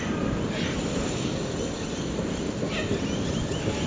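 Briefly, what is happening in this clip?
SAR 620 class steam locomotive 621 moving slowly with its carriages, a low rumble under wind buffeting the microphone, with birds chirping throughout.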